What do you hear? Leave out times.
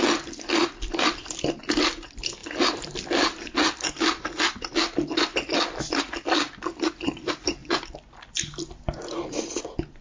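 Close-miked chewing as a person eats spoonfuls of rice mixed with biji (bean-curd-dregs) stew and kimchi. It comes as a run of many quick clicks and smacks.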